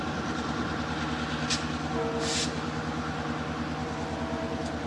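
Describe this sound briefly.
Diesel-electric freight locomotives running steadily, with an air horn sounding several short blasts.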